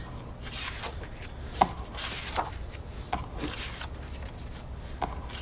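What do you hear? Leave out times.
Loose hole-punched A5 planner insert pages being turned and handled by hand: scattered paper rustles and light taps throughout.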